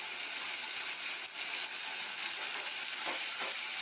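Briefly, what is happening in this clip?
Food frying and sizzling in an aluminium pan on a gas stove, a steady hiss.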